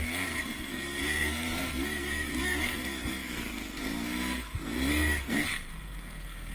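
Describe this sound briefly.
Dirt bike engine running under way.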